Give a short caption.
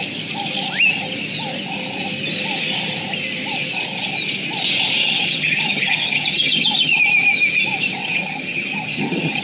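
Wild birds calling over a steady high insect hum.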